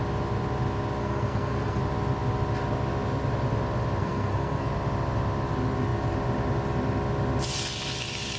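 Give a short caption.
A steady hum and roar from the gas stove while oil heats in an empty black iron frying pan.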